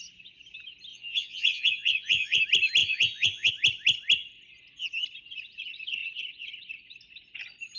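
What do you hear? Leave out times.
Wild birdsong.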